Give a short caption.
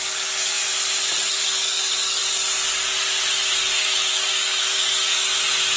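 Electric angle grinder running with a steady motor whine as its disc grinds and shapes a piece of orange PVC pipe.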